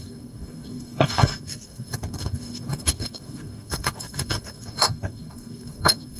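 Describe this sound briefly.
Kitchen knife cutting through the crisp, sesame-topped crust of a baked filled bread on a wooden board.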